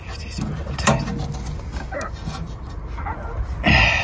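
Metal clinks of a ring spanner on the rear brake caliper's nuts, two sharp clicks about a second apart. Near the end there is a short high whining sound.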